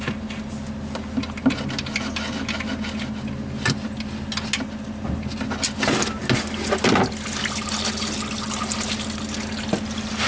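Oil pan drain plug of a Ford F-150 EcoBoost being turned out by hand, with a few clicks, then warm engine oil gushing out and splashing into a drain pan. The loudest splashing comes about two thirds of the way in, and a steady pouring stream takes over near the end.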